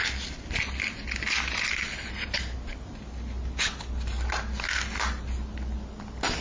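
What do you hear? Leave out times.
A wooden match is taken from a matchbox with a series of small clicks and rattles.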